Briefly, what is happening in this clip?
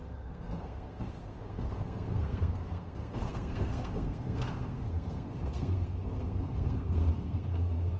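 Tram running along the track, heard from on board.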